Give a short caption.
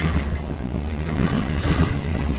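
Autorack freight cars rolling past, their steel wheels clicking over the rail joints in a clickety-clack.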